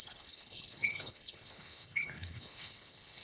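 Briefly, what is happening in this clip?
Cucak keling bird singing.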